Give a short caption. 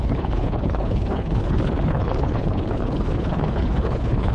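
Steady wind rushing over the microphone of a camera flown under an open parachute canopy.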